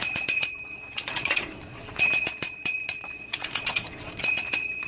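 Bell of a vintage Fisher-Price toy fire truck ringing as the truck is rolled back and forth. It gives rapid dings in three bursts of about a second each.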